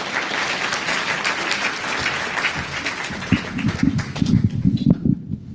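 Audience applauding, the clapping dying away about five seconds in. From about three and a half seconds in, footsteps thud across the stage.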